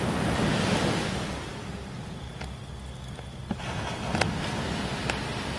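A steady rushing noise, louder in the first two seconds and dipping a little after, with a few faint sharp clicks from about two and a half seconds in.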